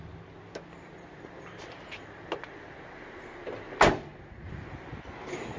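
A pickup truck door shut once with a solid slam about four seconds in, with a few light clicks before it over a faint background hum.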